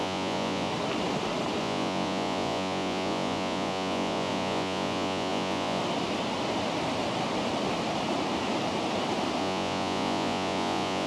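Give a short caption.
Mountain stream rushing steadily over boulders in a rocky gorge, a continuous even roar of white water.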